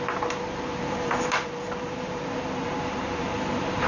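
Scattered light clicks and knocks of 3D-printed plastic parts being handled on a wooden workbench, the loudest about one and a half seconds in, over a steady faint hum.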